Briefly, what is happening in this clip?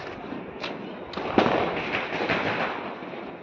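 Firecrackers going off: a dense, continuous crackling and popping.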